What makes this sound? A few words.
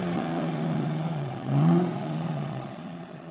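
car engine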